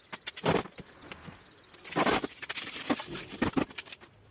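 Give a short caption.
Steel wheelbarrow being handled and turned upright onto its wheel on a tiled floor.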